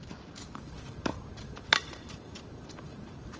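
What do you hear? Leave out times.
Tennis rally on a hard court: about six sharp pops, unevenly spaced, from racket strings striking the ball and the ball bouncing.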